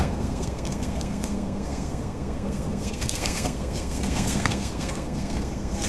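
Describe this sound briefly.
Cardboard camera box and paper inserts being handled: scattered rustles, light taps and scrapes.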